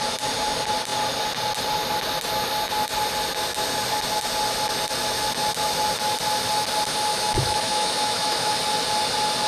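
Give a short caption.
Pulsed TIG welding arc on stainless steel tube, a steady hiss with a constant whine.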